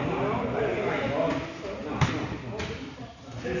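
Indistinct men's voices talking in the background, with one sharp thump about halfway through, the loudest sound.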